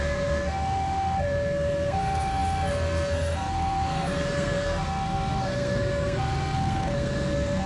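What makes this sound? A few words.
crossing alarm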